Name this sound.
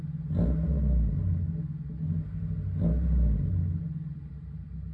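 car exhaust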